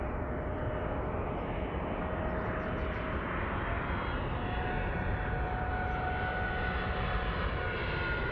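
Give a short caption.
Boeing 777-200 jet airliner on approach with its landing gear down.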